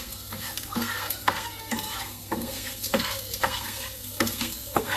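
Spatula scraping and tapping in a nonstick frying pan, stirring boiled quail eggs in masala, about two strokes a second, with the frying sizzle underneath.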